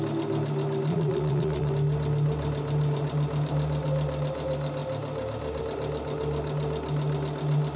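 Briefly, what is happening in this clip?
Domestic sewing machine stitching free-motion quilting, its motor and needle running steadily and shifting speed up and down in stretches.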